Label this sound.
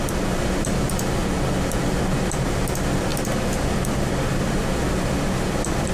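computer mouse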